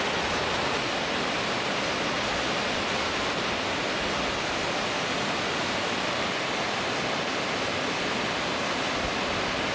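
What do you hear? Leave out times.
Water rushing down a small river's rocky cascades and falls, a steady even rush.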